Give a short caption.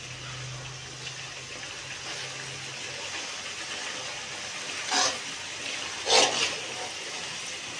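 Onion, tomato and ground-spice masala sizzling in oil in a large metal karahi while a metal spatula scrapes and stirs it against the pan in quick repeated strokes, the sautéing (koshano) stage where the masala cooks down in the tomato's own juice.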